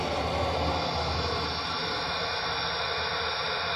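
Steady faint hum and hiss of an H0 model train running along the track, with no distinct clicks or squeals.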